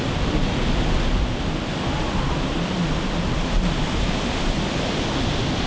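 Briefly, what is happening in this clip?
Wind buffeting the microphone over the distant drone of a stand-up jet ski engine, its pitch wavering up and down as the craft is ridden through a turn.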